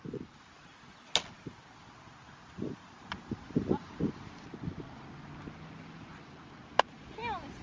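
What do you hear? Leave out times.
A baseball smacking into a pitchback rebounder net and into leather gloves as two players throw and field the rebounds.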